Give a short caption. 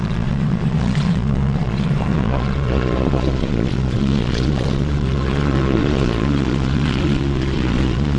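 A boat's motor running steadily at a constant speed, with wind buffeting the microphone.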